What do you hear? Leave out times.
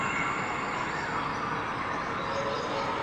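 Steady outdoor nature ambience: many birds chirping over a constant high hiss.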